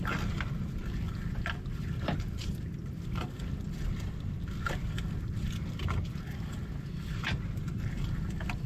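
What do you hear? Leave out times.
Gill net being hauled hand over hand into a wooden outrigger boat.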